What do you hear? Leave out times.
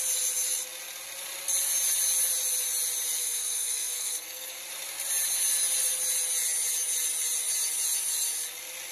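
Angle grinder sharpening the steel teeth of a hedge trimmer blade.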